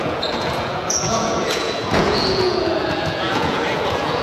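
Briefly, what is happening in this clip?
Echoing sports-hall ambience of background voices.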